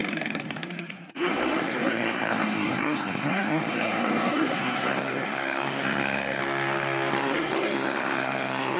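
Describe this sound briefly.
Super stock garden tractor engine running hard under load while dragging a pulling sled.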